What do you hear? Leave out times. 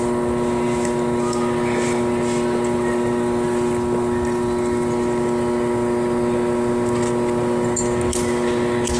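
Steady electrical mains hum made of several even tones.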